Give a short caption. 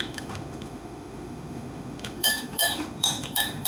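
Metal chopsticks clinking and scraping against a ceramic bowl in quick runs of taps, scooping out the last of the sauce.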